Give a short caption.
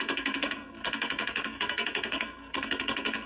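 Coleco Adam SmartWriter daisy wheel printer printing graphics: runs of rapid, typewriter-like hammer strikes, broken by a few brief pauses.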